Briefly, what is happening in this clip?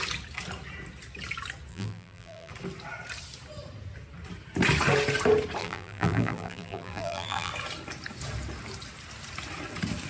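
Tap water running into a plastic basin of broccoli while hands swish and rub the florets, with irregular splashing.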